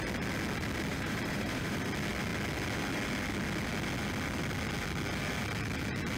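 Electric motor and pusher propeller of a Multiplex Easy Star RC plane running steadily in flight, heard from the onboard camera, with a faint steady whine under loud wind rush on the microphone.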